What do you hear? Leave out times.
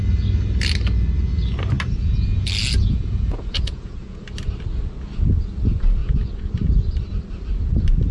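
Scattered metallic clicks and knocks of hand tools and cable lugs as heavy cables are fastened onto boat battery terminals, with handling noise.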